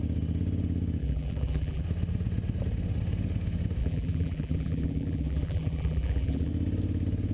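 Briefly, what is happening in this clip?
KTM 950 adventure motorcycle's V-twin engine running at low, fairly steady revs while riding over a rocky dirt track, with the revs dipping and rising a few times. The bike rattles and clatters over the rocks.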